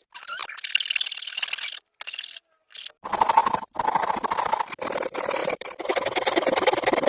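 Steel hand file rasping across bare wood in repeated strokes with short pauses, shaping the outside of a carved wooden kuksa cup.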